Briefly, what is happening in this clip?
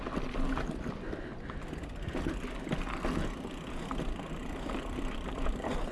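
Mountain bike rolling along a bumpy dirt singletrack: a continuous low rumble from the tyres on the ground, with frequent sharp clicks and rattles from the bike jolting over bumps.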